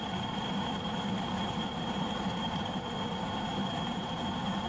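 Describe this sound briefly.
Metalworking lathe running steadily: an even mechanical drone with a constant high whine, starting just after a moment of silence.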